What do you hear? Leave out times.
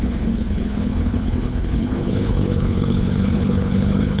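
Honda NC 750's parallel-twin engine heard from the rider's seat, pulling uphill.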